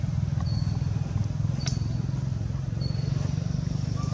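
A steady low hum with a fast pulse, like a distant idling engine. Over it, a short high-pitched peep repeats about once a second, and there is a single sharp click about one and a half seconds in.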